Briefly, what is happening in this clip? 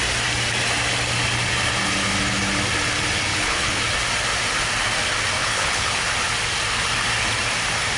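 Steady outdoor background noise.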